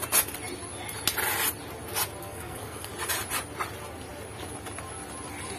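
Fresh banana leaf rustling and crackling as it is folded and handled by hand, in a few short bursts, the longest about a second in.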